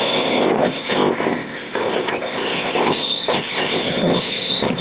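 Electric radio-controlled monster trucks racing on dirt: a high motor and gear whine with tyres scrabbling over the dirt, and a few sharp knocks as they hit the jumps.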